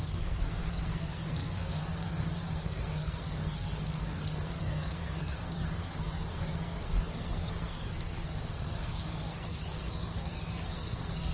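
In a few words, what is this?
cricket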